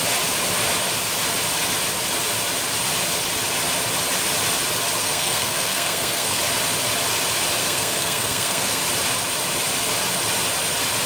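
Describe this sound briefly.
Gas-turbine engines of a turbine-powered pulling tractor running steadily: a loud, even jet-like rush with a constant high-pitched whine.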